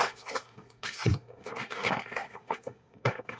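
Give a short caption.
Foil Panini Prizm trading-card packs crinkling and rustling in quick, irregular handfuls as they are taken out of an opened hobby box and stacked.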